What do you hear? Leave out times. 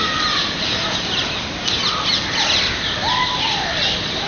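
Birds chirping.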